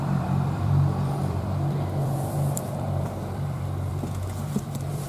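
A steady low motor hum, slowly wavering in strength, like an engine running at a distance.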